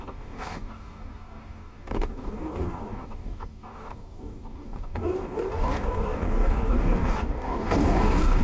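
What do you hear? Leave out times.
Traxxas X-Maxx electric RC monster truck driving over gravel and grass, heard from its onboard camera. Its brushless motor and drivetrain whine, rising and falling in pitch as the speed changes, over constant tyre noise.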